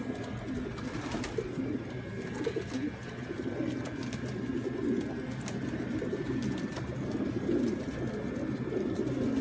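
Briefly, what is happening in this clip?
A flock of caged domestic pigeons cooing continuously, many low warbling coos overlapping.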